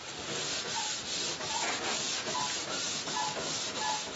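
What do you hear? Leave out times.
Scotch-Brite pad rubbed back and forth by hand over a finished wooden table top: a quiet, rhythmic scrubbing hiss. The pad is scuffing the dried finish smooth between coats, where sandpaper clogs.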